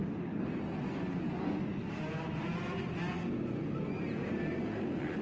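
Dirt bike engines running and revving, their pitch rising and falling again and again.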